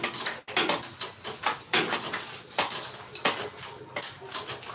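Irregular metallic clicks and clanks of hand tools and metal parts knocking against each other while a Toyota Vios engine is being worked on during an overhaul, some strikes ringing briefly.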